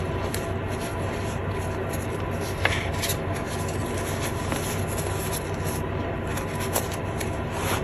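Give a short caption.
Fingers crumbling and rubbing blue reformed chalk, crushed bars and powder, giving a soft, steady crackle and rustle with a few sharper crunches now and then. A steady low electrical hum sits underneath.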